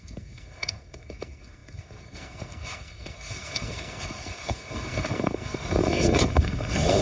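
Fabric rustling and small knocks as camping gear is handled in a small tent, growing louder near the end, with one sharp click a little over six seconds in.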